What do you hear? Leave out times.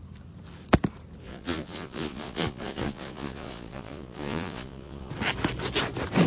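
Cardboard boxes wrapped in plastic film and packing tape being handled and torn open by hand: scraping, crackling and rustling, with many sharp snaps and taps.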